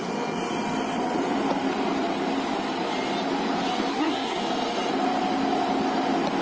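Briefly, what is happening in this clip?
JCB tracked excavator's diesel engine running steadily while the machine dumps sand and swings round.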